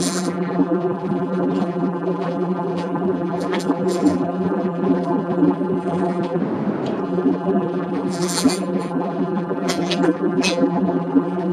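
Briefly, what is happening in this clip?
Steady in-flight cabin noise of a Boeing 787-8 airliner.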